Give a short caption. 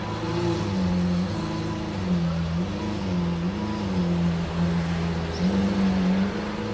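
Hamann Nervudo Lamborghini Aventador Roadster's V12 with a Capristo exhaust running low and steady, its pitch wavering gently up and down as the car pulls slowly away.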